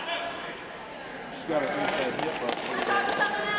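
Shouted coaching, "Get her," then several voices calling out at once from about one and a half seconds in, with a few short sharp knocks around the same time.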